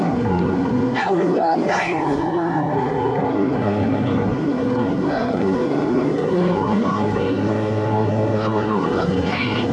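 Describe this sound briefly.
Tank engine running steadily under way.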